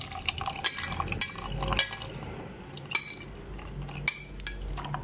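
Soaked almonds and rose petals, with their soaking liquid, tipped into a clear plastic blender cup. Wet pouring and sliding, with scattered clicks and knocks as the almonds drop against the plastic.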